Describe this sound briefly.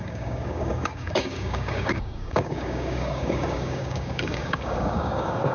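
Skateboard wheels rolling on concrete.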